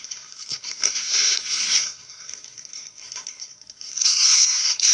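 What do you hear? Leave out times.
Plastic bubble mailer crinkling as it is handled and cut open with scissors.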